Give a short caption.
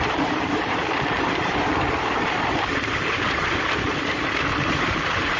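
Wheel and rail noise of a moving passenger train heard through an open window, mixed with the rush of a freight train going by on the next track.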